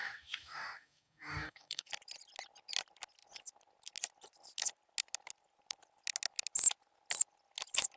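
A few soft rustly scrapes, then a thin plastic sheet being handled, crinkling in irregular sharp crackles that grow louder near the end.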